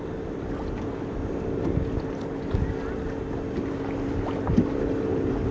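A small boat's motor running steadily under wind noise on the microphone and the wash of water, with two sharp knocks, about four and a half seconds in and just before the end.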